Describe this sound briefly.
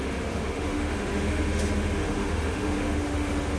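John Deere tractor's diesel engine running steadily as its front-end loader sets a pallet onto a pickup bed.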